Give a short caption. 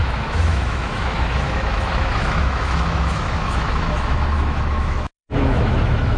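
Low, steady running of bus engines.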